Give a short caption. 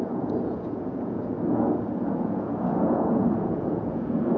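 Jet noise from a Boeing 737-700's two CFM56-7B turbofan engines at climb power just after takeoff. It is a steady, deep rushing rumble that swells and eases a few times.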